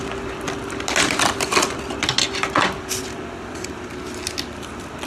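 Hard plastic clicking and tapping as a 3x3 puzzle cube is worked out of its clear plastic box. There is a cluster of sharp clicks in the first half, then only quieter, sparser handling.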